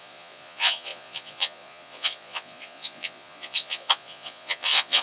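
Glossy sticker sheet crinkling and crackling as stickers are peeled off it by hand, a run of short, irregular clicks with a louder flurry about four and a half seconds in.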